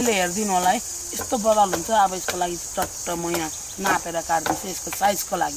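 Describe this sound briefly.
A person talking in bursts over a steady, high-pitched drone of insects in the surrounding forest.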